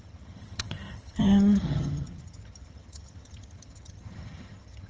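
Computer keyboard typing: faint, scattered key clicks. About one and a half seconds in there is a short hummed voice sound, the loudest thing heard.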